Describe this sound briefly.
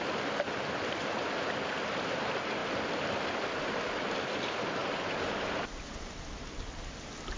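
A river running fast and steady, a constant rush of water.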